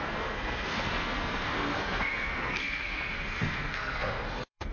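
Referee's whistle blown once, about two seconds in, held for about a second and a half to stop play in an ice hockey game, over a steady rink noise. The sound cuts out for a moment near the end.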